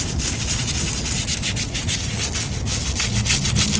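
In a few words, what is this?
toothbrush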